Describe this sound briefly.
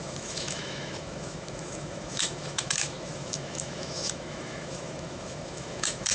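Scattered sharp clicks and taps of a rubber brayer and its metal frame working over paper on a gel printing plate.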